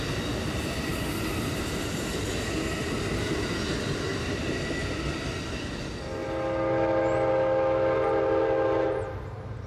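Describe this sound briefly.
Amtrak diesel passenger train.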